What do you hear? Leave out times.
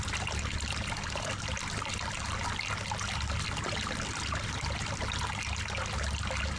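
Water trickling and splashing steadily into a koi pond, with a steady low hum underneath.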